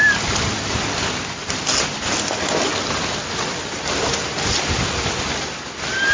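Dry leaf litter and twigs crackling and rustling under baby monkeys moving about on the forest floor, with two short high chirps, one near the start and one about six seconds in.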